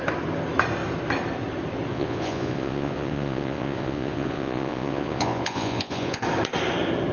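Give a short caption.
Scattered sharp metal-on-metal taps and clinks.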